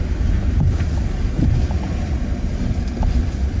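Low, steady engine and tyre rumble inside the cabin of a Ford car creeping forward in first gear with the clutch held at the biting point, with two faint knocks in the first two seconds.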